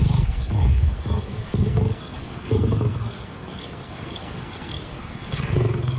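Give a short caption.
Lions growling in short, rough bursts in a squabble over a carcass, as a male muscles lionesses off the kill.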